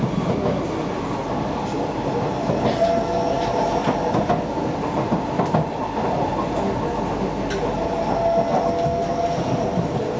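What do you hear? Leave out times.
Inside a Kawasaki C151B metro train car running along the line: a steady rumble of wheels on rail, with a mid-pitched whine that keeps coming and going and an occasional sharp click.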